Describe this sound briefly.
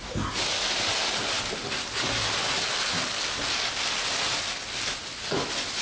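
Thin plastic wrapping bag crinkling and rustling as it is handled with a styrofoam packing insert, with a few dull knocks.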